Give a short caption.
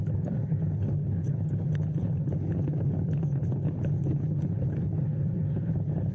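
Steady low rumble of a motor vehicle running at an even speed, with no change in pitch or level.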